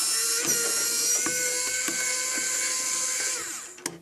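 Power drill running steadily in reverse, backing screws out of freshly tapped servo mounting holes in wood. The motor whine falls in pitch and stops about three and a half seconds in, followed by a few small clicks.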